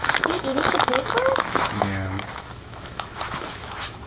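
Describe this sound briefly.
Gift-wrapping paper crinkling and rustling in small, uneven bursts, with an occasional tear, as small hands grab and pull at wrapped boxes. Short vocal sounds come and go in between.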